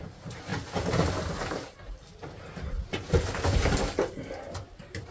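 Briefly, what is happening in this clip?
Wet mud plaster being pressed, slapped and smeared onto a mud-brick wall by hand, in uneven strokes with a few sharper slaps. Birds coo in the background.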